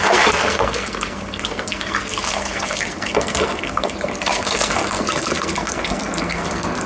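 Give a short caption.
Hibiscus juice pouring from a plastic jug and trickling through a fine sieve into a bowl, a faint steady liquid sound. A few short, louder sounds break in along the way.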